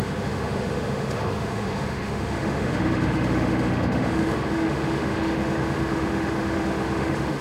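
Cabin sound of a 2003 Mercedes-Benz O530 Citaro Ü bus under way: its diesel engine and ZF automatic gearbox running steadily, with a steady whine coming in about three seconds in.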